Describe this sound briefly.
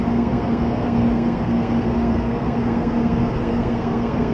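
N700A Shinkansen train standing at the platform, its onboard equipment and air conditioning humming steadily with a constant low tone.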